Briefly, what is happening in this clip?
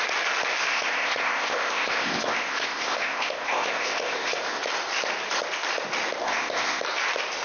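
Audience applauding steadily.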